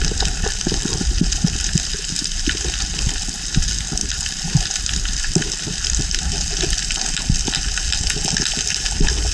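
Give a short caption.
Underwater reef ambience: a constant crackle of many fine clicks, typical of snapping shrimp on a coral reef, over irregular low rumbling surges of water moving past the camera as the diver swims.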